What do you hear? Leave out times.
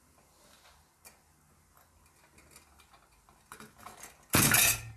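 Small metallic clicks and taps of a metal mini desk fan being worked on by hand.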